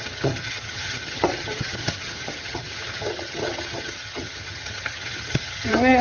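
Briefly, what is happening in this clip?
Sliced shallots and dried red chillies frying in an aluminium kadai, a steady sizzle throughout. A steel spatula stirs and scrapes, knocking against the pan now and then.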